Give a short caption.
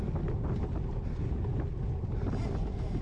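Wind buffeting the microphone of a cyclocross bike racing over rough ground, with the rattle and clatter of the bike over bumps.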